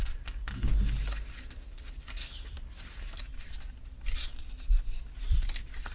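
Glossy pages of a small album booklet being turned by hand: irregular paper rustles and soft flaps, with light knocks as the booklet is handled.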